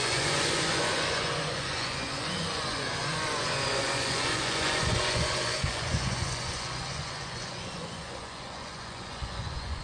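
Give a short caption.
Small home-built 450-size quadcopter's electric motors and propellers buzzing in flight, the pitch wavering up and down as the throttle changes.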